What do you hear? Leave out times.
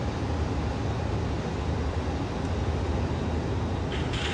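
Jet engines of a twin-engine airliner running at taxi power: a steady low rumble.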